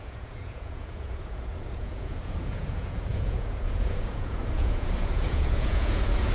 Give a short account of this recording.
"It’s five o’clock with bells on Tuesday in the time of COVID19" Soundwalk, Chapter XLV of Ascolto il tuo cuore, città. I listen to your heart, city, Tuesday April 14th 2020. San Salvario district Turin, walking to Corso Vittorio Emanuele II and back, thirty five days after emergency disposition due to the epidemic of COVID19. Start at 4:51 p.m. end at 5:18 p.m. duration of recording 27’02”, The entire path is associated with a synchronized GPS track recorded in the (kmz, kml, gpx) files downloadable here: